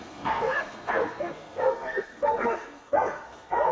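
Hunting dogs barking in a quick series as they bay a wild boar, about one bark every two-thirds of a second, starting about half a second in.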